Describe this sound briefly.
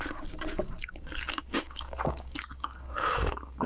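Close-miked eating: steady chewing with many quick wet mouth clicks.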